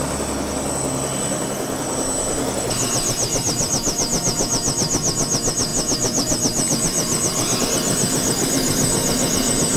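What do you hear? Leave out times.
Small helicopter's engine and two-blade rotor running steadily on the ground.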